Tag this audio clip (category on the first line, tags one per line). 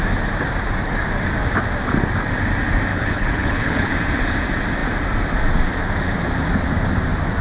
Soundscapes > Nature
alice-holt-forest
natural-soundscape
sound-installation